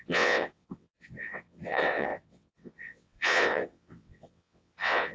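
A man breathing hard from exertion: four faint, forceful breaths about a second and a half apart.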